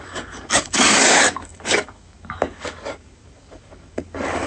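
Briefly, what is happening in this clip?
A cardboard shipping box being cut open: a blade slitting and ripping its paper packing tape in several short tearing, scraping bursts, with handling of the box between them.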